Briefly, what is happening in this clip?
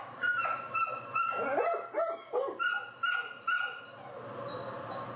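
Dogs in shelter kennels barking and yipping over and over.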